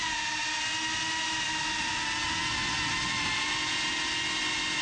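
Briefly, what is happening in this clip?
FPV quadcopter's electric motors and propellers whining steadily, heard from the drone's own onboard camera.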